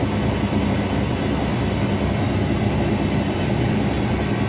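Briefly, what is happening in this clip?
Daewoo DWD-FT1013 front-loading washing machine on a high spin at about 600 rpm in test mode, with an unbalanced load: a steady, unchanging whir of the spinning drum and motor.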